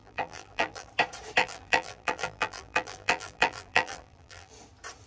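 Hand ratchet clicking in regular strokes, about three a second, as a transmission bell housing bolt is backed out. The clicking stops about three and a half seconds in.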